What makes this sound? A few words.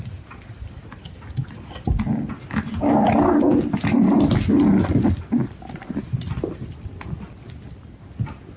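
puppy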